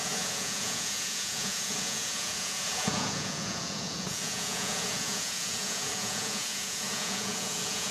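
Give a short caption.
Plasma cutter torch on a homemade CNC table cutting steel plate: a steady hiss.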